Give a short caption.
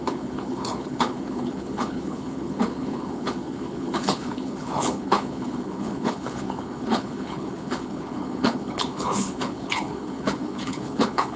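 Eating sounds: chopsticks clicking irregularly against a rice bowl while rice is shovelled in and chewed, over a steady low hum.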